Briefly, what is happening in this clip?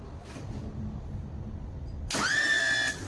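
24-volt truck starter motor being bench-tested with a jumper lead.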